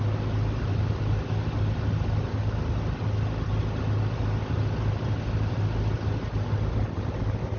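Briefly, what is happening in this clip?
Dredger's pumping engine running steadily, a constant low hum, with the rush of water jetting from hoses onto wet sand.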